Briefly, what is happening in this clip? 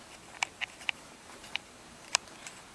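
Small sharp clicks and taps from a baby in a high chair.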